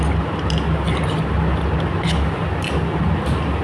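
A handful of soft, scattered clicks from the plastic parts of an Optimus Prime action figure being moved and folded during its transformation to vehicle mode.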